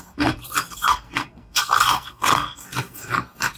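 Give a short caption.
Close-miked biting and chewing of hard frozen ice.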